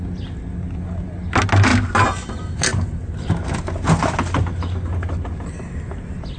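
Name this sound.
knocks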